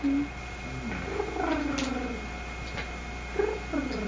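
Baby raccoons vocalizing: a few short chirps, then a longer whimpering call that falls in pitch, and another falling call near the end, with a couple of light clicks.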